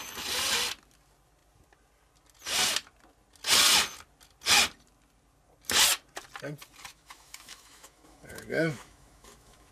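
Cordless drill boring out a small hole in a wood panel to three-eighths of an inch, running until about half a second in and then stopping, followed by four short bursts of the drill about a second apart.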